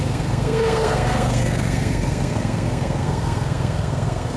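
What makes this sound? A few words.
motor vehicle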